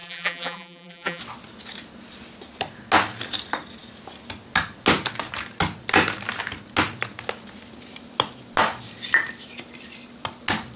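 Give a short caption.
Lump charcoal being chopped into pieces with a broad-bladed knife on a wooden block.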